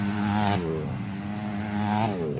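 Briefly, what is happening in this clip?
Youth racing quads passing one after another, their small engines revving up and down so the pitch keeps rising and falling.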